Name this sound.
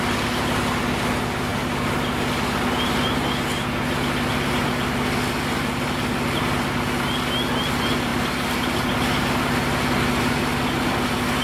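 fire engine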